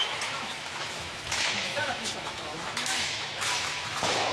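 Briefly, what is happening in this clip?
Inline hockey warm-up shots: repeated sharp cracks of sticks striking pucks and pucks hitting the boards and goal, over the rolling hiss of skate wheels on the rink floor, echoing in the domed hall.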